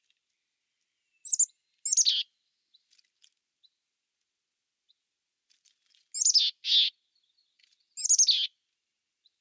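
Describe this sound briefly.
Chickadee calling.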